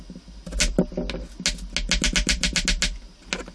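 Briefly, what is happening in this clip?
Chef's knife rapidly chopping on a wooden cutting board while mincing vegetables.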